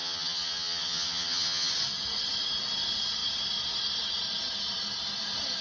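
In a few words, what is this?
steam locomotive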